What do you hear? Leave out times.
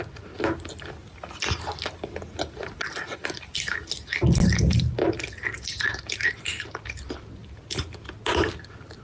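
Close-up sounds of a person biting into and chewing food: many irregular wet clicks and mouth noises.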